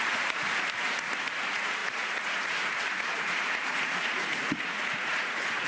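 Audience applauding steadily: many hands clapping in a large hall.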